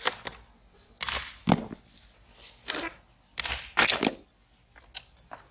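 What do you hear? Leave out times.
Small hatchet chopping a thin green stick on a wooden stump.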